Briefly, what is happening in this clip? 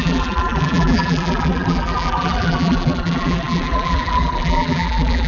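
London Underground District line S7 Stock train running into the station with a steady rumble and a motor whine of several tones that slowly falls in pitch as the train slows.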